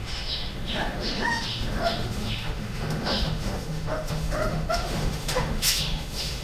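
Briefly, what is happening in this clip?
Rottweiler puppies play-fighting, giving short high yips and whimpers in quick clusters, with clicking and scuffling on the concrete floor.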